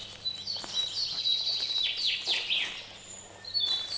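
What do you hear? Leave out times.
Birds singing and chirping, with quick repeated high notes and trills that come and go in bouts.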